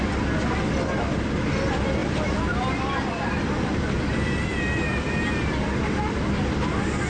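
Cabin of a NABI 40-SFW transit bus standing at a stop: a steady engine and ventilation hum, with indistinct passenger voices over it.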